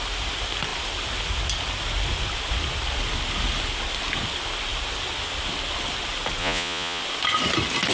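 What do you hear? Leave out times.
Concrete blocks being worked loose from the top of a block wall by hand and thrown onto a pile of broken block: a few scattered knocks.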